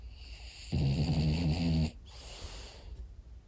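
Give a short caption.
French Bulldog snoring while asleep.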